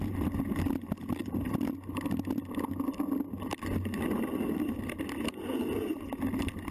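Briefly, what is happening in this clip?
Off-road bike's motor running as it is ridden fast over a rough bush single-track, its pitch wavering up and down with the throttle, over frequent knocks and rattles from the bumps.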